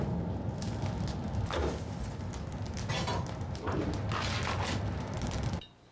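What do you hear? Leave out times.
Pine charcoal fire in a forge crackling and popping.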